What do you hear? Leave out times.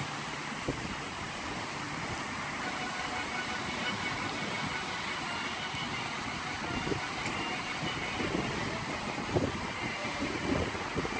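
Steady rushing hiss of a large fountain's many water jets spraying and falling back into the pool.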